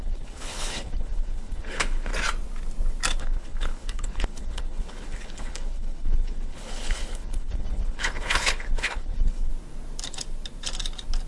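N scale Southern Pacific model locomotive running on layout track: irregular clicking and rattling of its small wheels over the rail joints, over a faint steady hum. It runs fine but needs more power than expected, which the owner thinks may mean it needs a bit of oil.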